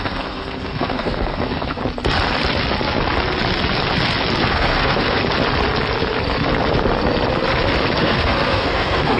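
Dense crackling, hissing noise that jumps suddenly louder about two seconds in and stays loud, with a faint rising tone underneath.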